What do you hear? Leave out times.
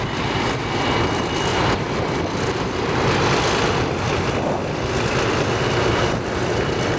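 Two Alco diesel locomotives working a passenger train across a viaduct: a steady, loud diesel engine drone mixed with the clicking and clatter of wheels on the rails.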